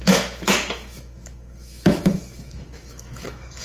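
Sharp clicks and knocks of kitchen equipment being handled around a stainless steel mixing bowl: two loud knocks within the first second, another about two seconds in, and a few faint ticks near the end.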